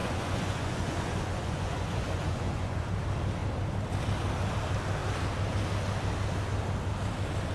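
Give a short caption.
Low, steady drone of a large container ship's engine, slowly growing louder as the ship passes, over a hiss of wind and washing waves.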